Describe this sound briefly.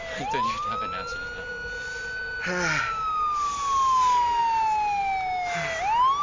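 Two emergency-vehicle wail sirens overlapping out of step, each rising quickly, holding.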